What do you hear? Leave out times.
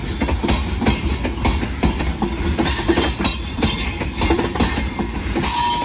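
Freight train's open-top hopper cars rolling past close by: a steady rumble with a rapid clatter of wheels on the rail, and a few short, high wheel squeals.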